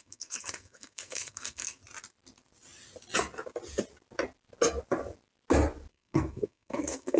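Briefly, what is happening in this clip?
Foil trading-card packs (Panini Elite Extra Edition Baseball) being handled and torn open by hand, crinkling and rustling, with cardboard hobby boxes moved about on the table. The rustling comes in short bursts with brief pauses between them.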